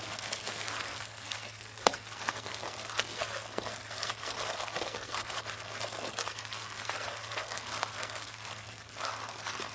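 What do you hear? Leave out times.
A plastic-gloved hand kneading whole raw chickens in a wet marinade in a metal bowl: the plastic crinkles and the meat squishes.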